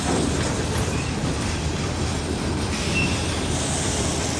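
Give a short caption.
Freight train boxcars rolling past, their steel wheels clattering steadily over the rails.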